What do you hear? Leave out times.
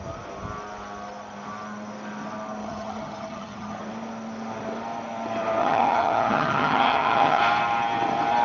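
Speedboat engine running at high speed across open water.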